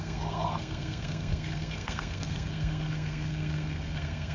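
Water trickling, over a steady low hum, with a few light clicks.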